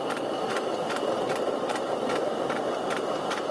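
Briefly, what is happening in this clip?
Homemade stone grain mill running, its motor whining steadily as the granite millstones grind grain, with a faint regular ticking.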